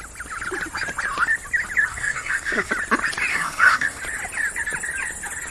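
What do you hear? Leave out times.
A flock of ducks quacking.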